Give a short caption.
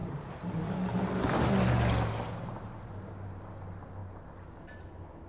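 A car speeding past.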